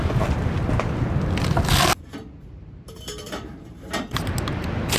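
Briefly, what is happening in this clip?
A run of short, sharp scrapes, among them a ferrocerium rod struck with a steel striker to throw sparks onto wood shavings.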